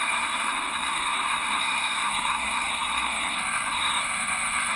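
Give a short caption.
Ducati Panigale V4's 1,103 cc V4 engine being ridden hard.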